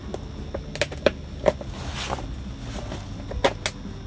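A PVC drain fitting being worked into the drain hole of a plastic geomembrane tank liner by hand: a few sharp plastic clicks a little over half a second in, a short rustle of the liner around the middle, and two more clicks near the end.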